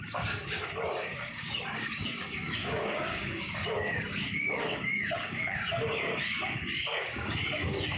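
Birds chirping: many short, arching calls repeated over and over, over a low rumble.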